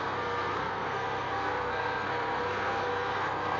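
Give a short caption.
Tractor engine running steadily under load while pulling a hydraulic two-disc plough through the soil.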